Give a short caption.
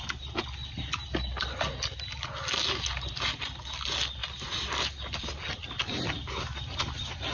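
Close-up eating and food-handling sounds: fingers squishing wet food in a bowl, lettuce leaves being torn, and chewing, heard as many short, irregular crunches and crackles.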